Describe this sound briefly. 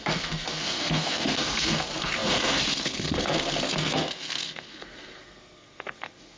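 A cat scrabbling and clawing about inside a cardboard box.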